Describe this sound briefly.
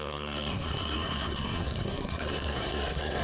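Kawasaki Ninja 650R's parallel-twin engine at track speed, heard from close by at the rear of the bike: its pitch climbs and falls through corners and straights, broken by several quick gear shifts.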